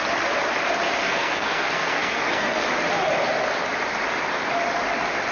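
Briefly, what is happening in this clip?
A crowd applauding.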